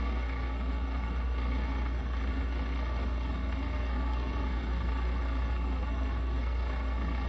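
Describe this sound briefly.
Electric bench chain grinder's motor running steadily with an even hum, the wheel spinning without cutting.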